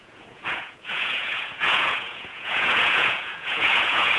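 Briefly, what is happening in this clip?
Mother cat licking and nudging her newborn kittens on a fabric cushion, heard as uneven bursts of rasping, rustling noise.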